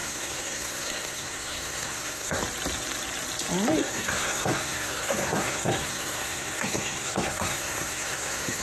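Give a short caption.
Sliced chicken breast frying in oil in a skillet, a steady sizzle.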